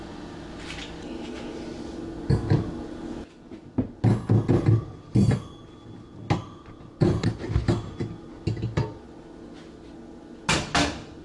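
Clanks and knocks of a metal loaf pan being turned upside down and knocked against a wire cooling rack to release a baked loaf. The knocks come in clusters, with the loudest about seven and a half seconds in.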